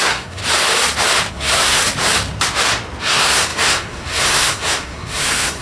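Dry tiwul (cassava) granules swishing and sliding across a round woven bamboo tray as it is shaken and swirled, in a steady rhythm of about one swish a second.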